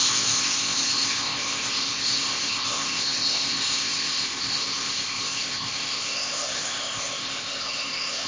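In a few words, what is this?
angle grinder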